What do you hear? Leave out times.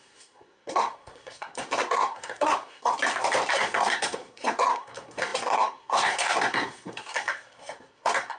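Teal plastic sport-stacking cups being rapidly stacked up and knocked down on a mat in a speed-stacking cycle, a quick run of light plastic clatters and taps. The clatter comes in three long stretches.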